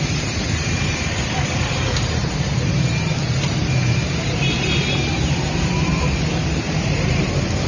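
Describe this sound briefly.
Chapli kababs frying in a wide pan of hot fat: a steady sizzle over a constant low rumble.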